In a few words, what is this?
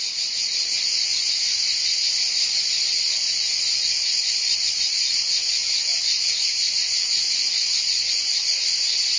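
cicada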